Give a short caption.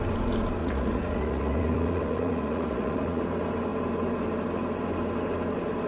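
Diamond DA40's four-cylinder Lycoming engine and propeller running steadily at takeoff power through the takeoff roll and liftoff, heard inside the cabin as an even low drone.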